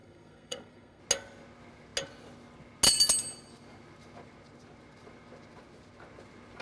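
Steel-on-steel clinks and taps from the lower shock through-bolt being worked out of the front strut mount, a few single clicks followed by one louder, ringing metal strike a little over two and a half seconds in.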